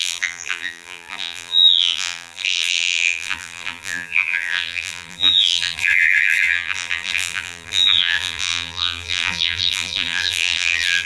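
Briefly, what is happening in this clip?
A caged cucak kombo singing vigorously (gacor).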